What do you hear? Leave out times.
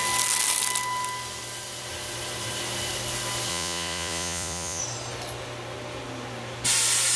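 Haas VF2 CNC vertical mill cutting metal caliper brackets under flood coolant.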